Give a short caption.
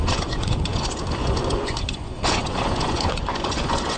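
Downhill mountain bike riding fast over a dirt trail: tyres rolling over dirt and roots, the frame and chain clattering with many sharp knocks over the bumps, under a constant low rumble of wind on the microphone.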